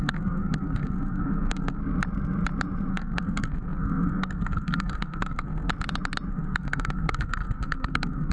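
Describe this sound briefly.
Steady wind and road noise from a bicycle ridden at race speed in a criterium, with constant rapid clicks and rattles over it.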